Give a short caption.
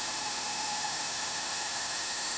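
Large face-milling cutter on a double-column gantry milling machine cutting a metal workpiece: a steady, high-pitched hiss of cutting with a few steady whining tones over it.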